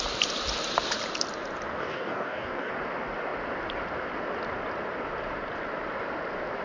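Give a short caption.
Stream water rushing steadily around the angler.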